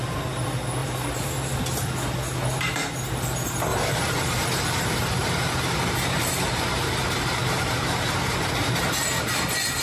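Metal lathe running with a tractor brake drum turning in its chuck: a steady low motor hum. About four seconds in, a louder rasping, scraping noise from the work on the spinning drum joins it.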